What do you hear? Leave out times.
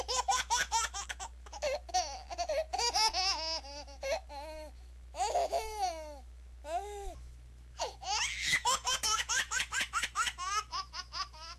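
Hearty, high-pitched laughter in long fits of quick ha-ha pulses, with short breaks between fits, over a steady low hum.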